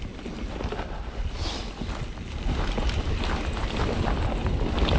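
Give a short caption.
Mountain bike riding heard from a helmet or chest camera: wind buffeting the microphone over the low rumble of tyres on a dirt trail, with scattered rattling clicks from the bike.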